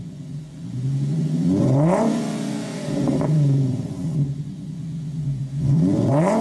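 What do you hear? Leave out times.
Infiniti QX50's VQ37 3.7-litre V6 with the muffler removed, revved while parked and heard at the open exhaust tips.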